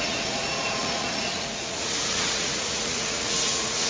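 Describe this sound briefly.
Steady industrial hum and hiss of a tire factory floor, with faint steady tones.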